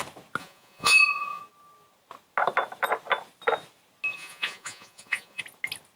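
Liquid poured from a glass into a glass mixing bowl, then one ringing clink of glass on glass about a second in. After that, a run of quick clinks and taps as a silicone spatula stirs the batter against the bowl.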